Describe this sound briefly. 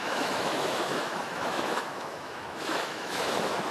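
Small waves washing up a sandy beach.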